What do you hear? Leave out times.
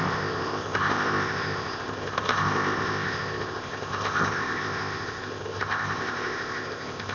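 Detroit Diesel 4-53T turbocharged two-stroke four-cylinder diesel running just after starting.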